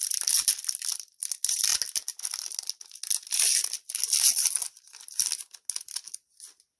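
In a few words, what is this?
wrapper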